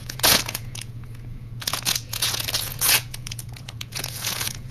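Foil booster-pack wrappers crinkling and tearing as a trading-card pack is handled and opened, with several loud, sharp crinkles.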